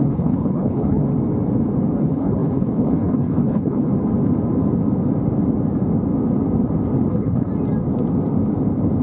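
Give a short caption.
Steady cabin roar of an Airbus A320-232 in descent, heard from a window seat beside the wing: airflow over the fuselage mixed with its IAE V2500 engines, a low, even roar with no changes.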